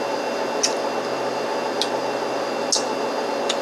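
A person sipping and tasting a juice: four short, sharp mouth and swallowing clicks, the third the loudest, over a steady room hum.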